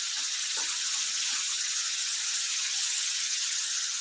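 Chopped onions and whole spices sizzling steadily in hot oil in a kadhai, frying toward golden, with a wooden spatula scraping through them a few times in the first couple of seconds.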